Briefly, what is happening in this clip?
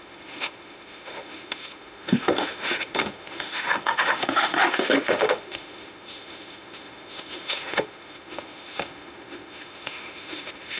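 Paper rustling and crinkling in irregular bursts as a folded instruction leaflet is unfolded and handled.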